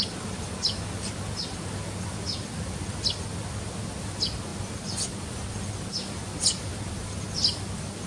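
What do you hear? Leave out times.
Eurasian tree sparrows chirping.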